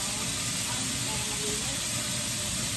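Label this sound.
frying meat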